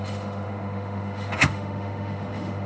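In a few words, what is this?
hum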